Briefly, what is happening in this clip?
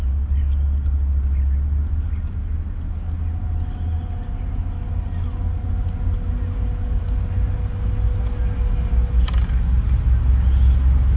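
A steady low rumble, with the faint thin whine of the MN82 scale RC truck's small electric motor and gears coming and going as the truck crawls over dry pine needles.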